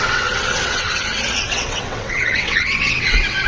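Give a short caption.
Mazda RX-8's tyres squealing and skidding in a sustained drift.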